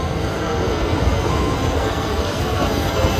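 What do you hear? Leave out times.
Cars of an E001-series train passing close by at speed: steady running noise of wheels on the rails.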